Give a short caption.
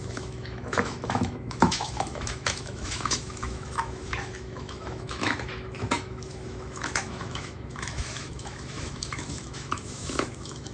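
A German shorthaired pointer crunching and chewing a dehydrated pork neck bone, with irregular bone-cracking crunches and bites.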